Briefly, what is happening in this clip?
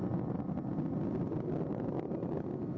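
Steady rumbling roar of the space shuttle Atlantis's rocket engines and solid rocket boosters during ascent, about a minute after liftoff.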